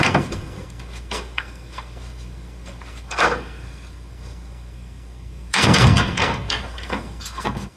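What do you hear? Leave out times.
A door being opened: a metal lever handle and its latch clicking, and knocks from the wooden door.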